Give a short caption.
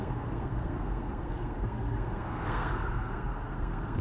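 Car driving, heard from inside the cabin: steady low engine and road rumble.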